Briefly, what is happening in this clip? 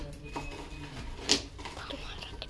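Low, indistinct talk with a few short sharp clicks and knocks scattered through.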